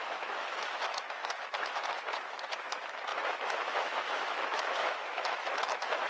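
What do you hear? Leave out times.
Heavy rain pattering steadily: a dense hiss made up of many small drop strikes, with no let-up.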